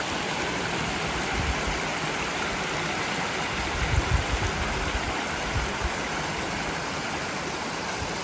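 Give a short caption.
Shallow brook running over a rocky stony bed, a steady rushing hiss.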